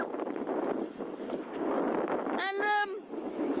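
Wind buffeting a phone microphone, a steady rushing noise, while a person runs. About two and a half seconds in comes a short, high, held wordless shout, and right at the end a shouted "Yeah!".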